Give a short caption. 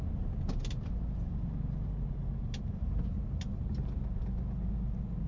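Mercedes-Benz truck's diesel engine running as the truck drives at low speed, heard from inside the cab, with its pitch shifting a little as it pulls. Scattered sharp clicks, some in quick pairs or clusters, sound over it now and then.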